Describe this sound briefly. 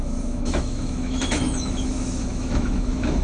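Inside a moving bus: steady engine drone and road rumble.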